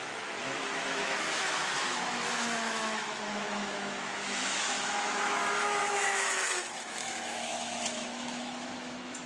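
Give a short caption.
Several track-day cars running past on a racing circuit one after another, their engines revving up through the gears and dropping in pitch as each goes by, often two at once, with the sound swelling and fading as each car passes.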